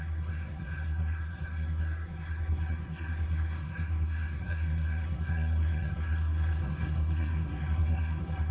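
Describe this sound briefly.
BNSF freight train passing, its diesel locomotives running with a low, steady pulsing drone.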